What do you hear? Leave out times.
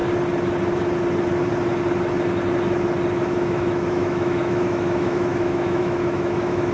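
1994 TMC RTS transit bus with a Detroit Diesel Series 50 four-cylinder diesel and Allison V-731 transmission, running steadily with a strong hum that holds one pitch, with no gear changes or revving.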